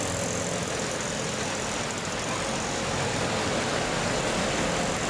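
Small cars driving through a flooded road, their engines running under a steady rush of water churned up by the wheels.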